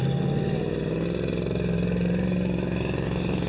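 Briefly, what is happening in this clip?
Diesel pickup truck engine held at high revs under hard throttle, a steady drone.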